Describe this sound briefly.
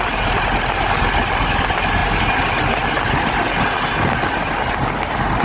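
Steady engine and road noise of a moving vehicle, heard from on board: an even low rumble with a rushing hiss.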